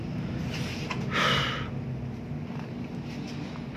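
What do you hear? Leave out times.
A man breathing hard from exercise.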